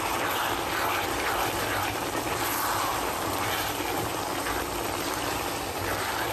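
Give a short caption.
Chopped spinach in a pan on high heat, sizzling and bubbling steadily in its own released water while a spatula stirs it, with a few light taps of the spatula on the pan.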